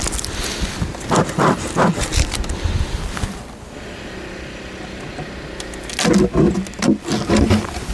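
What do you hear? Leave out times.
Steel hive tool scraping and cutting into a plastic-wrapped block of bee fondant (candi), with crackling of the wrapping and small irregular clicks and scrapes.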